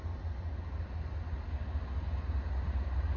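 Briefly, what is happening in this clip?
Union Pacific diesel freight locomotive approaching, a low rumble that grows louder as it draws near.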